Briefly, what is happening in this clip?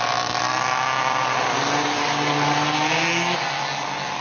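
Small two-stroke pocket mini bike engines buzzing, their pitch rising and falling over and over as the riders rev and ease off through the corners.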